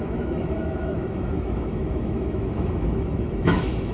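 New York City Subway 7 train, heard from inside the car as it moves slowly along the station platform. A steady low rumble runs with a faint steady hum, and a single sharp knock comes about three and a half seconds in.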